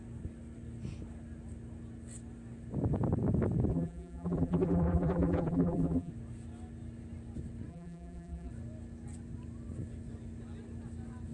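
An engine running steadily, with two loud rushing bursts about two and a half and four and a half seconds in.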